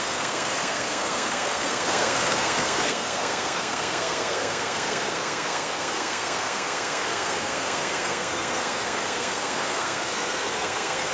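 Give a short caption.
Water from stone garden fountains rushing and splashing without a break, with jets falling into basins.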